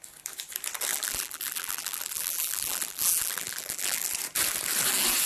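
A flexible plastic multipack wrapper crinkling and crackling as one hand squeezes, twists and pulls it, trying to open it. The crinkling gets louder from about halfway in.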